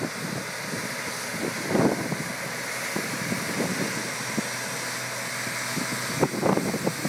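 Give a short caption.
Pellenc self-propelled four-row sprayer running steadily while spraying, a constant machine drone with a low hum.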